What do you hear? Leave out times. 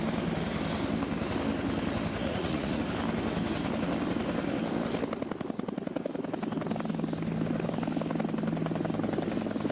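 Bell 205A-1 (civil UH-1H Huey) helicopter at takeoff power, its two-bladed main rotor beating steadily over the whine of its Lycoming T53 turboshaft as it lifts into a hover and climbs away.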